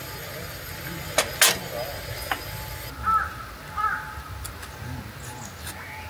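A sharp click about one and a half seconds in, with a fainter one just before it. Then two short calls from a bird, about a second apart, over a quiet outdoor background.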